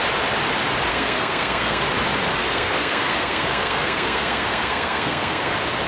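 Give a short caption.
Steady, even hiss with no distinct sounds: the background noise and room tone of an unattended monitoring recording.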